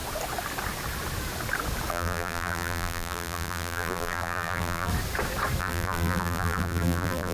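Paddleboard moving through water: paddle strokes and water splashing and lapping against the board, many small splashes that grow busier from about one and a half seconds in.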